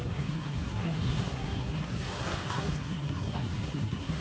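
Wind buffeting the microphone as a steady low rumble, over small waves washing on a pebble beach.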